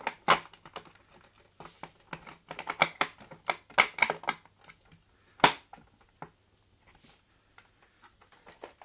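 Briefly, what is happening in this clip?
Irregular clicks and knocks of hard plastic being handled: the upholstery tool and hose of a switched-off Hoover Turbopower 2 upright vacuum cleaner. The clicks come in a quick cluster.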